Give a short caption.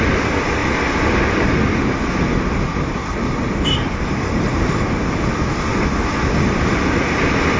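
Wind buffeting the microphone with a motorbike's engine running underneath while riding along a street.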